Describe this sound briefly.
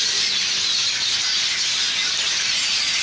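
A flock of hundreds of birds massed in the treetops, all calling at once: a dense, unbroken chatter of many short, overlapping high calls.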